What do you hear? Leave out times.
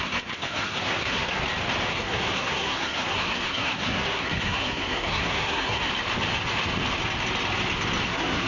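Small engine running steadily under load, driving the steel rollers of a sugarcane juice press as cane is fed through.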